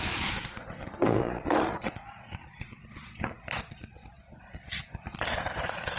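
Handling noise: a few sharp clicks and taps, the loudest about a second in, and two short rustling scrapes near the end.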